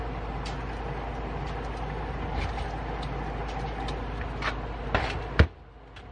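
Hand-cranked cast-iron grain grinder turning over as its crank is worked: a steady mechanical rumble of meshing gears, with scattered clicks and one sharp knock about five seconds in.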